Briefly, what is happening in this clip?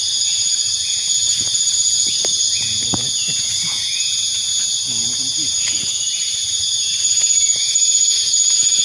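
Steady chorus of insects buzzing in several high bands without a break.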